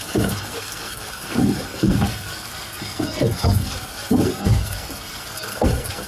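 Small waves slapping against the hull of a small fishing boat: irregular low thumps, about one a second.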